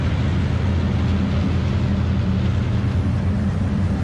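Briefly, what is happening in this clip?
Armoured military vehicles driving past on a road, their heavy diesel engines running loudly and steadily in a deep, low drone.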